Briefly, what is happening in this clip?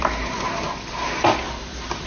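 Handling noise from a camera being moved over a craft desk.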